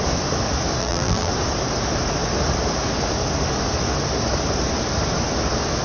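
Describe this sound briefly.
Steady outdoor background noise with a continuous high-pitched hiss.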